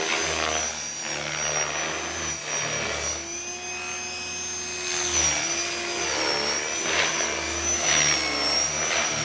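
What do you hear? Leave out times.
Electric RC helicopter (Gaui Hurricane 550) in aerobatic flight: a steady high whine from the motor and drivetrain over the whooshing of its 500 mm carbon-fibre rotor blades. The pitch dips and rises as the blades load up in manoeuvres.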